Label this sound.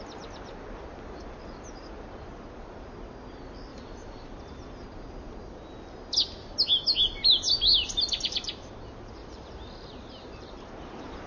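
bird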